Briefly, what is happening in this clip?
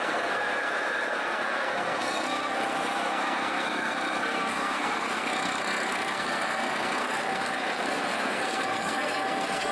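Farm tractor's diesel engine running steadily as it ploughs a field, a loud, even, fast clatter.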